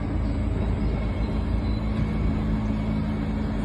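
City bus driving past with a steady low hum over road noise.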